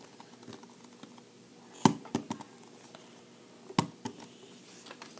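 A ball of Wonder Dough dough/putty is thrown down to bounce and hits the desk with a short knock, followed by a few more sharp knocks about one and a half and about three and a half seconds in, the loudest one and a half seconds in.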